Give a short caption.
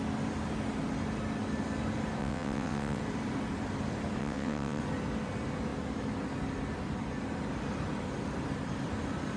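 Automatic hydraulic waste-paper baler running, its motor and hydraulic pump giving a steady hum over general machine noise.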